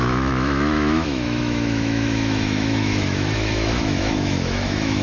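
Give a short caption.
Off-road dirt bike engine revving hard, its pitch climbing and dropping again and again as it accelerates and shifts gear.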